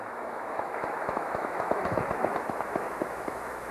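Studio audience applauding: many hands clapping in a dense, even patter.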